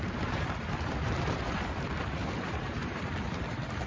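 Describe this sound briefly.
Wind rushing over the microphone from an open-roof safari vehicle moving along a gravel road, with the vehicle's engine and tyres on gravel running underneath.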